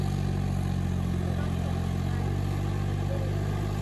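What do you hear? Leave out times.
Farmtrac 6050C 4WD tractor's diesel engine running at a steady, unchanging pitch as it cultivates flooded, muddy ground.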